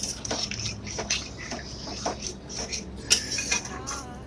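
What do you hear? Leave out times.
Metal spatula scraping and clinking against a metal kadai while stirring chicken curry with a little water just added: irregular scrapes with sharper knocks now and then.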